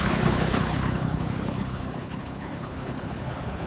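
A motor engine running steadily with a low hum, loudest in about the first second and then easing off.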